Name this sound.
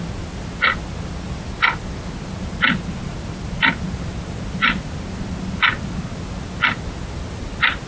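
clock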